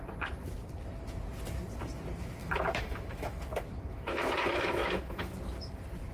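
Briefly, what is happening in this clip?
Sash cord being pulled through the pulley wheels of a sash and case window, in several short rasping pulls.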